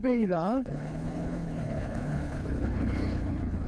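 Motorcycle engine running at road speed, heard from the rider's seat, its low drone easing slightly down in pitch, with wind noise over it. A voice calls out in the first second.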